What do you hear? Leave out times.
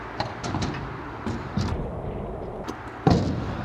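Stunt scooter wheels rolling on a skatepark ramp, with several sharp clacks and knocks from the scooter hitting the ramp surface.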